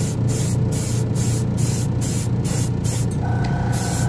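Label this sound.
airbrush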